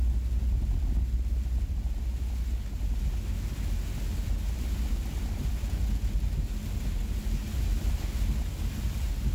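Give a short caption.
Inside a tractor-trailer cab at highway speed: a steady low engine and road drone, with heavy rain and wind hissing against the windshield.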